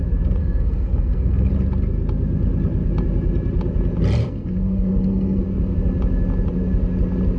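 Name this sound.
car engine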